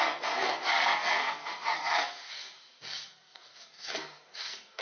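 Back-and-forth rubbing strokes of a hand tool working balsa wood on a foam wing core, quick and dense for about two seconds, then a few slower, quieter strokes.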